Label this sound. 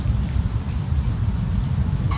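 bird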